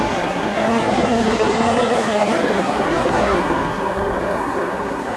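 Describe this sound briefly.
A steady wash of rushing noise, like ocean surf, with gentle surges.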